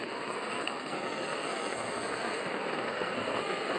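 Steady rain hiss on a boat's deck, with rainwater from a bow rain catcher running through a short hose into the deck water-fill opening for the tank.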